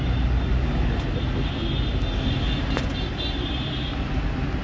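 Steady rumble of street traffic from the open shopfront, with a few sharp clicks as the phone box's seal is peeled off and handled.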